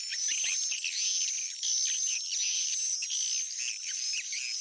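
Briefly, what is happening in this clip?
Recorded swiftlet calls played back as a swiftlet-house lure.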